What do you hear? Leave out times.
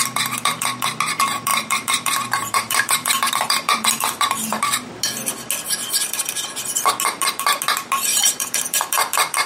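Small wire whisk stirring a watery mixture in a stainless steel saucepan: faint, rapid metallic ticking of the wires against the pan.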